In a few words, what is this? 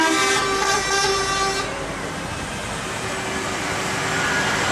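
air horn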